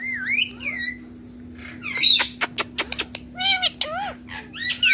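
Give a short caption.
Indian ringneck parakeet vocalizing in repeated bursts of short squawks and chatter with quick rising and falling pitch glides, mixed with quick runs of sharp clicks.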